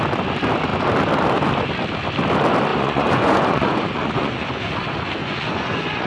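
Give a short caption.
Wind buffeting the microphone and road noise from riding alongside racing horse-drawn tangas, with men shouting throughout.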